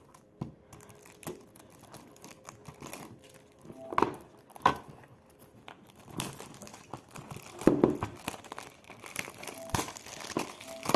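Clear plastic shrink-wrap being torn and peeled off a DVD case, crinkling. Only a few crackles at first, then denser crinkling about halfway through.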